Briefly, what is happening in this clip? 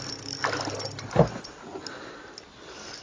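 Spinning reel clicking in quick runs of fine ticks as a large black bass is played to the landing net.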